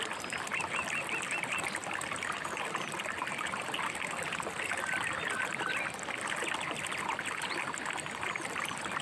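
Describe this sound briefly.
Shallow river babbling and trickling steadily, a dense even splashing of running water.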